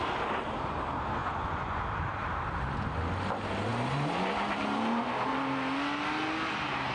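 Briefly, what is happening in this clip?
Several cars accelerating hard past in turn, each engine note climbing in pitch, dropping at a gear change and climbing again, over tyre and road noise.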